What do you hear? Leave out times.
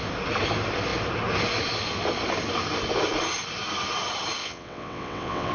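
Red Bombardier Talent 2 electric multiple unit passing.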